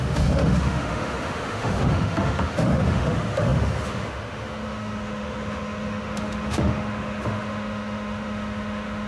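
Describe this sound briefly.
Front-loader garbage truck with a Curotto-Can cart arm emptying a residential trash cart.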